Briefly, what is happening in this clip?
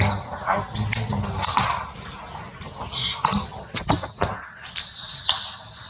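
Baby macaque eating ripe fruit: irregular wet clicks and smacks of biting and chewing.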